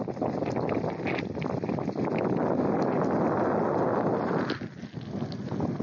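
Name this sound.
wind noise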